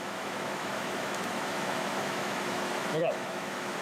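Steady machine-shop background noise, an even hiss with a faint hum, swelling slightly over the first two seconds and then holding steady.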